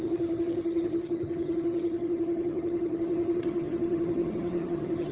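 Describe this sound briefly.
Air compressor running with a steady, rapidly pulsing hum, while a gravity-feed paint spray gun hisses as it sprays a motorcycle wheel rim.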